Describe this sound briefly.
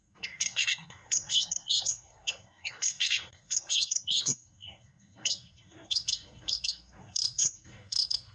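Long-tailed shrike (cendet) singing a fast, varied run of short chirping notes full of mimicked phrases.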